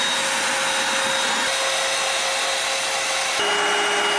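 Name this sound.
hair dryer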